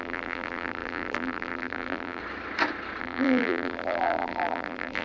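Steady road-traffic noise from cars on the street beside a construction site, broken by a few sharp clicks, the loudest about halfway through. A person's short call comes near the end.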